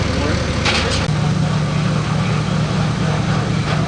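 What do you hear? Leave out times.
Fire apparatus diesel engines idling with a steady low hum.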